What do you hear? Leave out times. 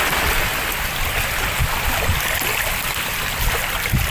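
Shallow seawater sloshing and splashing around a wader's legs and hands as he gathers seaweed from the bottom, with water running off a lifted handful. A steady watery hiss with a few soft knocks.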